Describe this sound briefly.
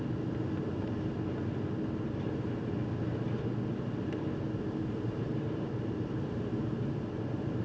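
Car ferry under way: a steady low hum from the ship's engines mixed with wind and sea noise, broken by a few light ticks.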